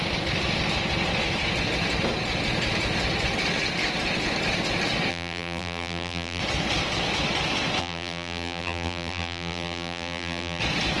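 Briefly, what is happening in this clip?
Large vertical bandsaw mill running steadily, a continuous mechanical drone with a rattle.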